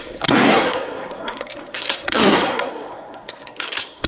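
Pump-action 12-gauge shotgun fired three times about two seconds apart, each shot trailing off in a ringing echo, with the clack of the slide being racked between shots.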